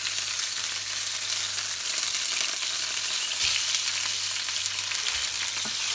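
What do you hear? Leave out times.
Pork joint sizzling as it sears in hot oil in a frying pan: a steady high hiss, with a faint steady low hum underneath.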